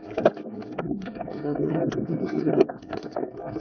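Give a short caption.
Underwater ambience over a coral reef, recorded underwater: a dense, irregular crackle of sharp clicks over a steady low hum.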